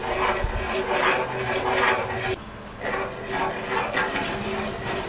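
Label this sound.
spatula stirring pot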